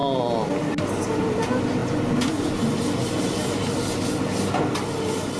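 Busy restaurant din: a short voice at the very start, then background chatter with scattered clicks and clatter of dishes and counter work.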